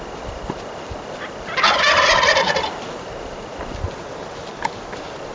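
A wild turkey tom gobbles once, about one and a half seconds in, in a rapid rattling call that lasts about a second.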